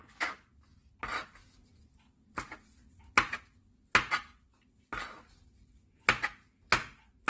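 Cleaver chopping cooked shrimp on a plastic cutting board: about fourteen separate sharp knocks of the blade on the board, irregularly spaced, some coming in quick pairs.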